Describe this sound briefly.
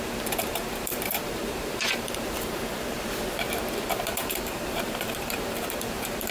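Irregular small clicks and taps as a small flathead screwdriver drives the screws that hold the circuit board of a Brother FB-100 floppy disk drive back onto its metal frame.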